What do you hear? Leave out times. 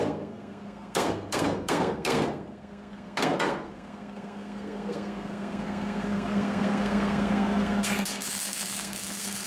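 Arc welding a sheet-steel floor patch panel into a pickup cab: a steady crackling buzz from the arc.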